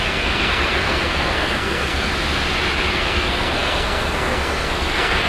langenfeld, steel factory
industrial production - recording inside a factory hall of the steel company schmees - here: abspritzen der stahlform mit wasserdrucksstrahl
soundmap nrw/ sound in public spaces - in & outdoor nearfield recordings
Langenfeld, Germany, 22 July, 13:40